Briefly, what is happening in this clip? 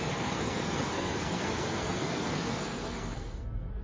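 Stream water rushing and spilling over rocks in a small cascade, a steady loud hiss.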